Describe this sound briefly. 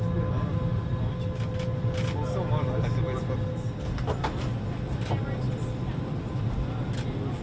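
Airliner cabin during boarding: a steady low hum from the parked aircraft.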